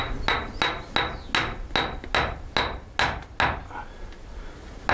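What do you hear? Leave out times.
A hammer tapping small stones into the lime-mortar joints of a rubble stone wall.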